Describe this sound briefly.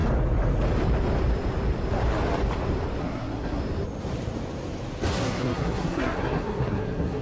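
Thunderstorm in a film soundtrack.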